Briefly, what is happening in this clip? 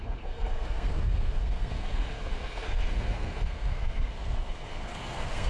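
Container freight train passing at speed.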